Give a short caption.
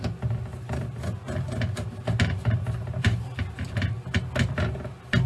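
Hands handling an opened LCD monitor's sheet-metal chassis and its cables on a wooden bench: scattered clicks, rustles and light knocks.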